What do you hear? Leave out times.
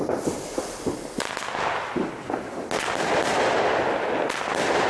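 Argento Goldmarie 25-shot, 20 mm firework cake firing.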